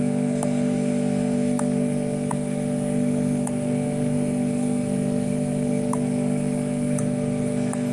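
Computer mouse clicking, about nine separate clicks at uneven intervals, over a steady low electrical hum.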